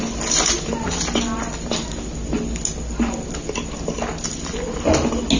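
Slurping instant fried noodles (mie goreng) and chewing, with wet mouth smacks and small clicks. The loudest slurp comes less than a second in.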